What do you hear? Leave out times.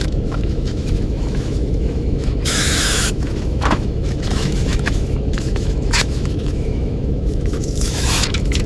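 Foil tape being handled: its backing peeled off and the foil crinkled and pressed down over a plenum seam, making a run of crackles and clicks with a few longer ripping peels.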